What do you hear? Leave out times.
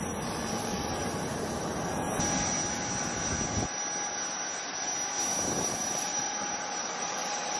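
Jet aircraft engines running on an airport apron: a steady rushing noise with a constant high whine and a steady mid-pitched tone.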